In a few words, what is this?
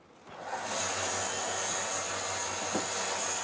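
sander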